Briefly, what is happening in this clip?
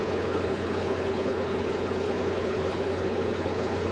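Steady drone of a cruise ship's engine heard on board while under way, a low hum with a few steady tones over an even noise.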